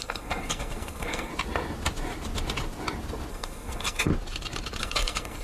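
Small clicks and taps of a screwdriver and fingers working screws out of a plastic odometer housing, with one louder knock about four seconds in.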